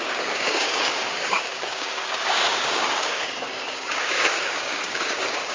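Small sea waves washing and splashing against the rocks of a seawall: a steady rush of surf that swells a few times.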